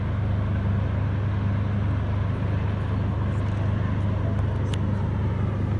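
Steady low engine drone with a haze of noise over it, unchanging in pitch and level, and a single sharp click about four and a half seconds in.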